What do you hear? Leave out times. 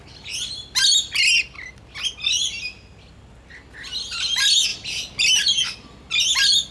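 A feeding flock of lorikeets calling in rapid, overlapping chattering bursts.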